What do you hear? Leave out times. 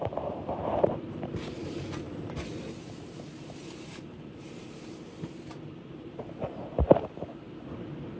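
Scattered clicks, knocks and scrapes of a plate and kitchenware handled on a countertop while a soft, ripe canistel fruit is pulled apart by hand, over a steady low hum.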